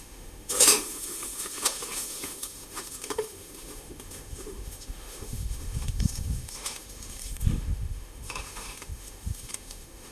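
A steel ladle of hot oil tempering (tadka) with cumin, asafoetida, garlic and dried red chillies, sizzling and spluttering, with sharp metal clinks against a pressure cooker, the loudest about half a second in. Dull knocks come later, and near the end the tadka goes into the cooked spinach dal.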